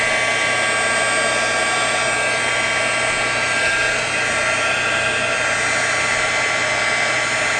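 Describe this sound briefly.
Embossing heat gun running steadily, its fan blowing hot air with a constant whine.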